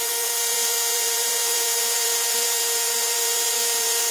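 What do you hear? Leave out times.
Compressed-air blow gun blasting at maximum pressure: a continuous loud hiss over a low hum.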